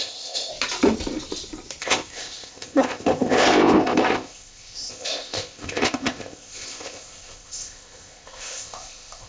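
Clicks, taps and rustling of a plastic RC car body shell being handled and fitted over a 1/10 drift car chassis, with a louder scraping rustle about three and a half seconds in.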